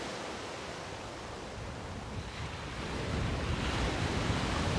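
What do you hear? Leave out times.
Recorded rainstorm ambience: a steady hiss of rain that swells and ebbs.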